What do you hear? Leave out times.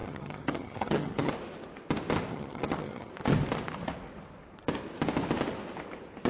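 Aerial fireworks display: rapid volleys of shell bursts, dozens of sharp bangs in close succession, each trailing off in echo.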